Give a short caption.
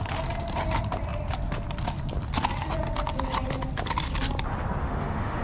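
Horses' hooves clip-clopping on pavement as several horses walk past, a quick irregular run of sharp clicks.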